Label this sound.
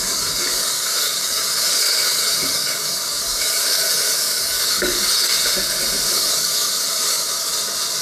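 kitchen hiss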